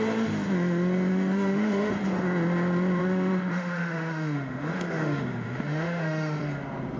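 Hatchback rally car's engine revving hard and pulling away, its pitch holding, stepping down and dipping with gear changes and lifts off the throttle for the slalom. It grows fainter over the last few seconds as the car draws away.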